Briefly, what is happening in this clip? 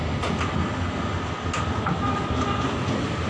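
Fire truck engine running with a steady low rumble, while its metal side compartment door and latch are handled, giving several sharp knocks and clicks.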